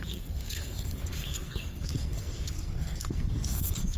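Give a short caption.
Chickens clucking now and then over a steady low outdoor rumble, with scattered small clicks.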